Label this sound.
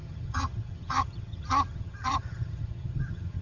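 goose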